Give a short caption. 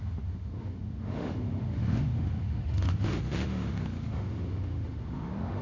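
A column of motorcycles, mostly Harley-Davidson V-twin cruisers and baggers, riding off one after another.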